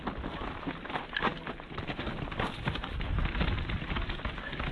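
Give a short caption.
Mountain bike ridden fast down a dirt trail: a dense crackle of tyres over loose ground and stones.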